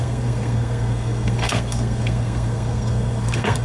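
Marinated short ribs being handled into a zip-top plastic bag set in a glass dish: two sharp knocks about two seconds apart, over a steady low hum.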